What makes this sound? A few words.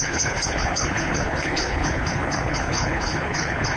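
animal chirping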